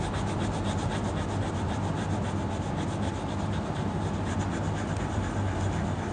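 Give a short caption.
Coloured pencil rubbing quickly back and forth on paper as a drawing is shaded in: a fast, steady scratching over a low background hum.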